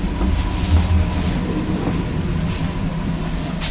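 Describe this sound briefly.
Interior of a moving SKM suburban electric train.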